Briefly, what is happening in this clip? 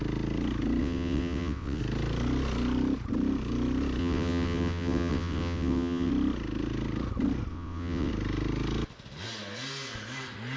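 KTM dirt bike engine running close by, its revs rising and falling as it climbs a trail.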